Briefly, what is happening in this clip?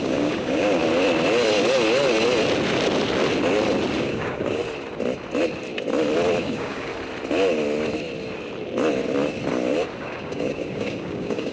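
Enduro dirt bike engine heard close up from on board, its revs rising and falling constantly as the rider works the throttle over rough, rocky trail. Scattered knocks and clatter from the bike hitting rocks and ruts run through it.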